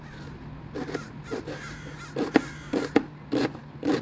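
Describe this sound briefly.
Kitchen knife chopping a red onion on a plastic cutting board.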